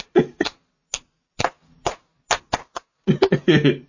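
A string of sharp, uneven hand claps, roughly two a second, from a man clapping as he laughs. Laughter comes in near the end.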